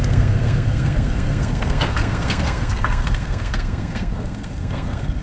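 White Toyota Tacoma V6 pickup's engine running steadily as it tows a boat trailer, heard from the trailer behind it. Scattered sharp clicks and rattles from the trailer run through the sound.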